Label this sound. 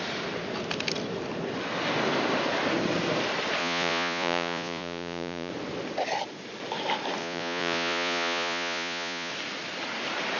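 waves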